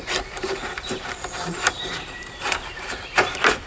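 Rubber wheel-arch trim strip being pulled off a Subaru's rear wheel arch by hand: scattered rustling and light clicks as it comes away, with two sharp snaps near the end, the second the loudest.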